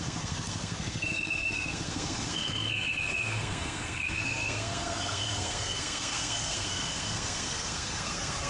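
Motorbike engine running at low speed in slow, jammed street traffic, with other motorbikes and cars close around. A few short high-pitched tones sound in the middle.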